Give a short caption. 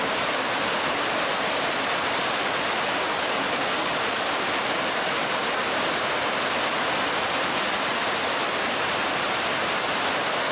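Water from stone garden fountains rushing and splashing without a break, with jets falling into basins.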